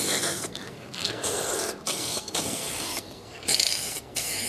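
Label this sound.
spray paint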